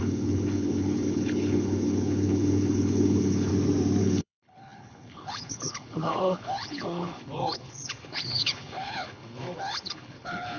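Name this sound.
monkey calls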